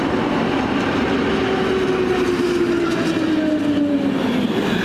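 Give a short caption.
Passenger train hauled by an EP07 electric locomotive pulling out and rolling past, its coaches' wheels rumbling and clattering steadily over the rails.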